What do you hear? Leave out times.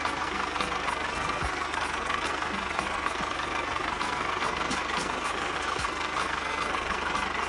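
Tractor engine running steadily at an even speed, with a light, regular ticking.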